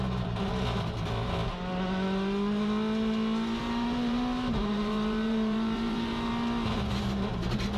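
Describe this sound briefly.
Mini John Cooper Works WRC's turbocharged 1.6-litre four-cylinder rally engine, heard from inside the cabin, revving hard and changing up through the gears with sharp drops in pitch at each shift.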